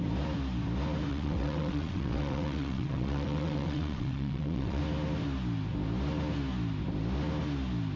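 Mahindra Mojo's single-cylinder engine, fitted with a cut-off exhaust, revved again and again at standstill: about eight throttle blips, the note rising and falling roughly once a second.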